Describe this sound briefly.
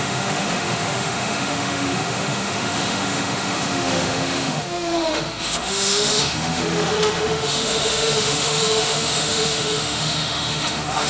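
Case W130 wheel loader's diesel engine running under load as the bucket pushes brush, heard from the operator's seat.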